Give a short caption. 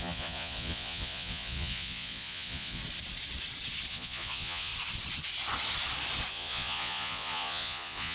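Compressed-air blow gun giving a long, continuous hissing blast that swells and eases as the nozzle is moved, blowing loose dirt and rust off a tractor engine's valve cover and head before the cover is lifted off.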